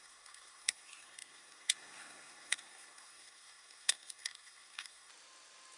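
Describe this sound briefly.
Scattered faint clicks and taps of small hand tools working on a hoverboard controller board, about a dozen at uneven intervals, over a faint steady high whine.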